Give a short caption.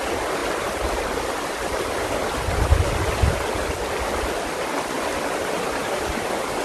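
Small creek running with a steady rush of water.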